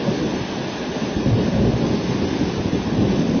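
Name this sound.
floodwater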